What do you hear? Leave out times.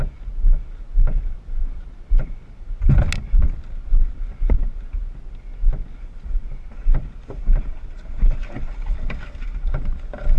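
Walking footfalls of someone carrying an overturned canoe along a rocky trail.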